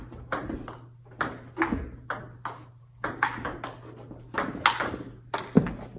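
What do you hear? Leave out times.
Table tennis rally: the ball clicking off the paddles and the table in quick alternation.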